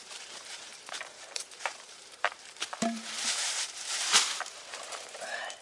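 Footsteps on forest litter, then a plastic bag crinkling as it is handled, loudest about four seconds in.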